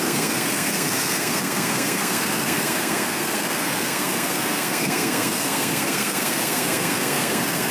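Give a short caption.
Wind-driven surf breaking and churning over a rocky shore, with wind buffeting the microphone.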